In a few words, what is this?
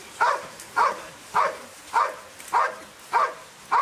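dog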